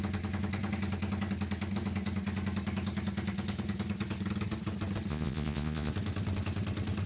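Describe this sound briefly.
Honda Tiger's single-cylinder engine idling through a BSS aftermarket exhaust, a loud, steady, rapid chopping beat of the kind called a 'helicopter' exhaust sound.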